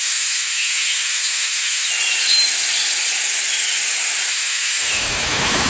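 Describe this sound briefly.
Forest ambience.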